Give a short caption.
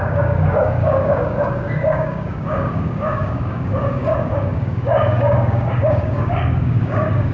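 A dog barking repeatedly, short barks coming in quick runs, over a low steady hum.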